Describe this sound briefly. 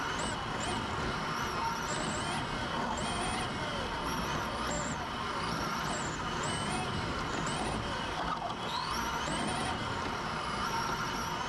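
Team Associated TC5 1/10 electric touring car's motor and gear train whining, the pitch rising and falling again and again as the car accelerates on the straights and slows into the corners.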